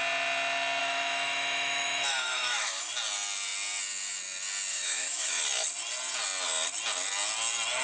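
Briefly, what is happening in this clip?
Harbor Freight 2-inch benchtop mini chop saw running with a steady high whine.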